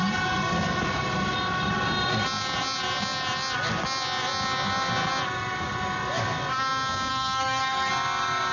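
A chorus of horns blown at once, plastic vuvuzela-style trumpets among them, holding long overlapping notes at many different pitches over the noise of a mass of motorbikes. It stays loud and steady throughout, with a slight dip about five seconds in.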